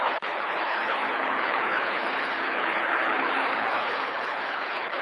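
CB radio receiver on channel 28 hissing with static, the open channel carrying no readable voice. Faint steady low tones sit in the hiss from about a second in.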